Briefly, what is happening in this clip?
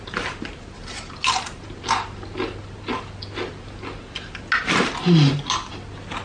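Crinkling of a plastic snack bag and crunching of sweet plantain chips being bitten and chewed, in irregular bursts.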